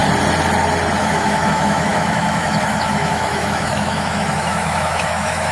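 Tractor diesel engine running steadily under load while pulling a tillage implement through the soil, slowly growing quieter as the tractor moves away.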